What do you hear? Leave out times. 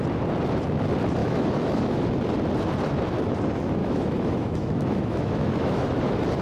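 Steady wind rushing over the camera microphone, loud and unbroken.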